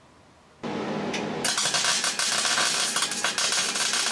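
MIG welder arc crackling and sputtering continuously as a steel repair panel is welded into a van's wheel arch. It starts about half a second in and reaches full crackle shortly after.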